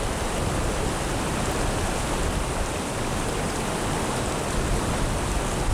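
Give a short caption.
Mountain stream flowing over a stony bed and small rapids, a steady, unbroken sound of running water.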